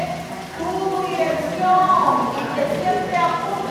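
A person talking, with the words not clearly made out.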